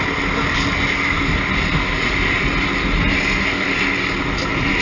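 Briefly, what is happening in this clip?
Steady engine drone with wind rushing over the microphone.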